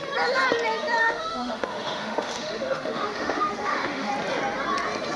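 Chatter of many schoolchildren's voices overlapping at once, with no one voice standing out.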